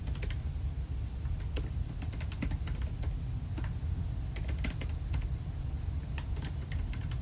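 Light, irregular clicks and taps, some coming in quick little clusters, over a steady low background rumble.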